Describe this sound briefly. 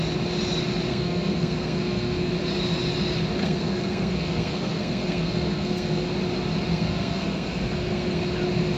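Steady cabin drone inside a jet airliner on the ground: engine and air-conditioning noise with a constant low hum and a faint high whine.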